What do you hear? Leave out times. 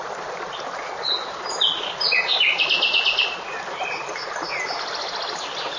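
Running stream with birds chirping.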